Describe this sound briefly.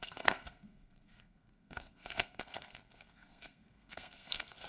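Product packaging being handled on a desk: irregular rustling and crinkling.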